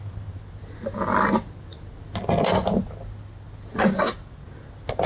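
Light clicks and rubbing of plastic nail-polish swatch sticks being handled and set down on a cloth-covered tabletop, in about five short bursts, over a faint steady hum.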